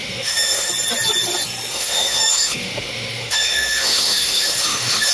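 Ridgid table saw running and making a bevel cut, set at about 23½ degrees, through a thin strip of plywood. It gives a steady high whine with cutting noise, which changes texture a couple of times and cuts off suddenly near the end.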